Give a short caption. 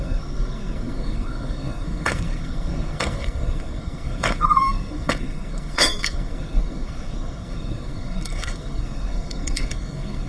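An owl hooting.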